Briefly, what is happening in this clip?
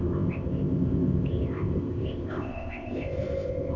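People's voices talking over a steady low mechanical rumble.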